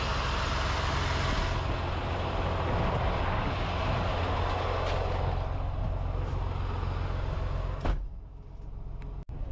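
Semi truck's diesel engine running steadily under a broad hiss of noise. About three-quarters of the way through there is one sharp knock, after which the hiss falls away and the sound briefly drops out.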